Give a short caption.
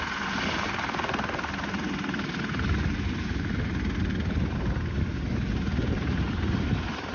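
Airbus EC120B Colibri helicopter with its single Turbomeca Arrius 2F turboshaft, lifting off and flying away.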